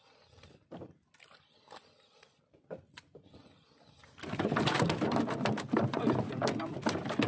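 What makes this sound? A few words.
fishing reel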